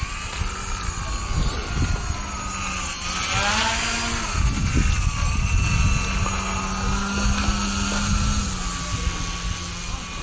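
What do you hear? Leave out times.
Electric motor and propeller of a small EPP foam 3D aerobatic RC plane, its whine rising and falling in pitch as the throttle changes.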